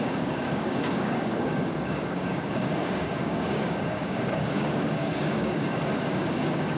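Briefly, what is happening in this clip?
CSX freight train of autorack cars rolling past: a steady rolling noise of steel wheels on the rails, with a few sharper clicks along the way.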